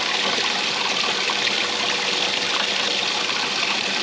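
An 800 gallon-per-hour livewell pump running, its aerating sprayer sending a steady splashing stream of water into a cooler livewell that holds a little water.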